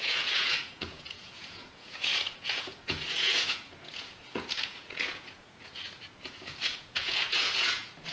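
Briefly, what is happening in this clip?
Squares of baking paper rustling and crinkling as they are picked up and handled, in short irregular bursts.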